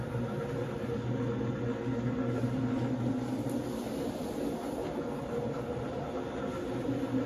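Single-disc rotary floor scrubber running steadily, its brush scrubbing a wet, soapy shag rug: a constant motor hum over the even scrubbing noise of the brush.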